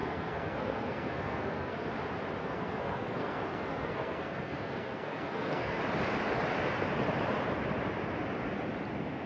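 Ocean surf breaking and washing over a rocky shore: a steady rush of water that swells louder about five and a half seconds in.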